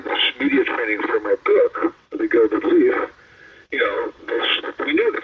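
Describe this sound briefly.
Speech only: a man talking at length in an interview, his voice thin and cut off at the top like a phone or internet call line.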